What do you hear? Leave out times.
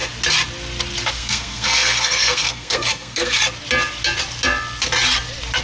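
Chopped dove meat sizzling in a cast-iron skillet while a slotted metal spatula stirs and scrapes it around the pan.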